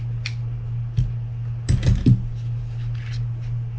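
Small metal clicks and taps as tweezers work a bearing out of a Penn Spinfisher 550SSG spinning reel's body, with a louder cluster of clicks about two seconds in. A steady low hum runs underneath.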